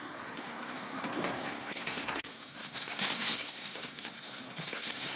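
A small puppy's feet scampering on a hardwood floor as it runs in circles, with sharp clicks. About two seconds in this gives way to a dog's feet scuffling and rustling through dry leaf litter as it circles a tree.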